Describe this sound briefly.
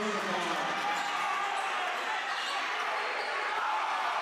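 Basketball game in a gymnasium: steady crowd chatter and calls from the stands and bench, with the ball bouncing on the hardwood floor as it is dribbled.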